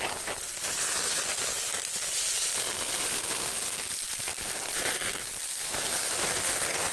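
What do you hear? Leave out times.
Sliced pork belly sizzling on a folding fire-pit grill grate over a hot fire, with irregular crackles.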